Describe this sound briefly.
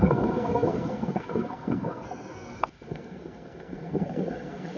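Scuba regulator exhalation heard underwater: bubbles gurgling and rumbling in long bursts, one breath after another.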